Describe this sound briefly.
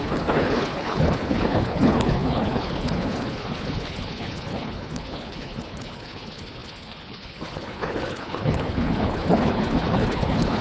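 Thunder over steady heavy rain.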